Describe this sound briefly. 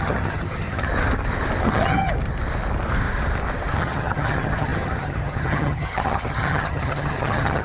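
Wind buffeting the microphone over the rumble and rattle of a mountain bike descending a rough, rocky trail at race speed.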